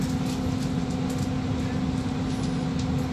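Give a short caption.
Steady low hum with a constant pitch: room tone from running machinery, such as a fan or air conditioning.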